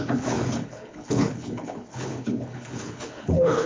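Cattle mooing: a short, low, falling moo near the end, with brief rustling noises before it.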